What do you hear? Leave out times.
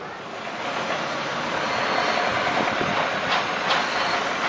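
Jet airliner engines on the runway after landing: first an Airbus A330 rolling out.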